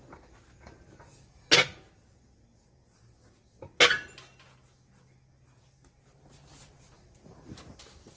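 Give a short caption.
Heavy clunks from a steel tractor wheel being worked off its hub.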